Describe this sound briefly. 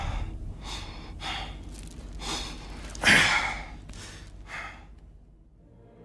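A person breathing audibly in a run of short breaths.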